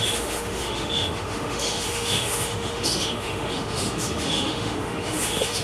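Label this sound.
chirping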